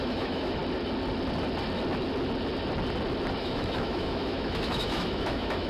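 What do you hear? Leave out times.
Class 66 diesel locomotive's EMD two-stroke V12 working under power at the head of the train, heard from an open coach window together with the wheels running on the rails.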